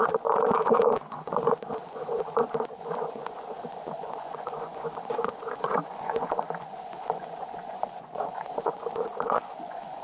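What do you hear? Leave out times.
Muffled underwater sound of the river, heard through a camera's waterproof housing.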